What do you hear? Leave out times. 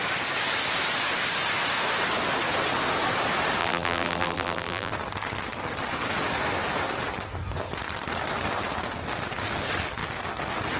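A large mat of strung firecrackers burning on the street, going off in one continuous, dense crackle.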